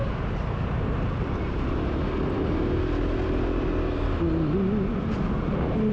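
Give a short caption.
Motor scooter riding along a road: its small engine running steadily under continuous wind and road rumble.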